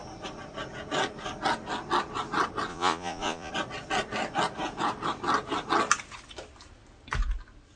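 Electric heat gun blowing hot air over wet acrylic paint to pop bubbles. Its rush of air pulses about four times a second, then cuts off about two-thirds of the way through. A single low thump follows near the end.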